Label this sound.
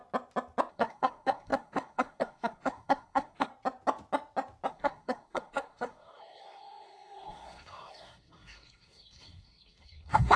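chicken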